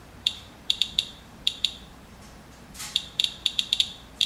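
Radalert Inspector Geiger counter clicking at random, uneven intervals, sometimes singly and sometimes in quick clusters, about three clicks a second. Each click is a count of radiation from the rain-water sample under the probe, which reads several times background.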